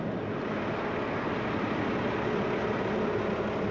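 A Mack garbage truck's diesel engine idling steadily, with a low even hum. There is one sharp click about a third of half a second in.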